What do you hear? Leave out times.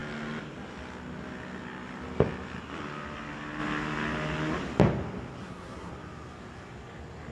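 Aerial firework shells bursting.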